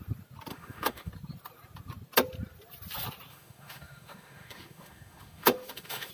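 Sharp knocks of handling against a metal pipe rail where a pole is lashed, a few scattered taps and two louder knocks, about two and a half and about five and a half seconds in, each with a short ring.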